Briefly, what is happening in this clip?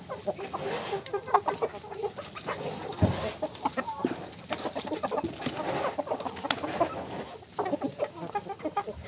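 A flock of chickens clucking steadily as they feed, many birds calling over one another.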